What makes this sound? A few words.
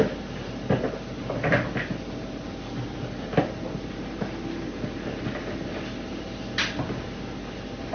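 kitchen clatter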